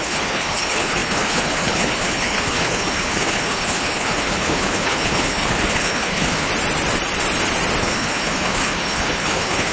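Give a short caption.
CNC plasma torch cutting steel plate.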